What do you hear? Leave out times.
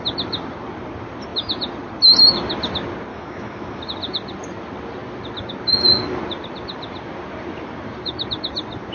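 Small songbirds calling at dawn.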